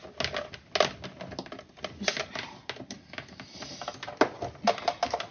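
Irregular light clicks, taps and rustling from a food processor's power cord and plug being handled; the motor is not running.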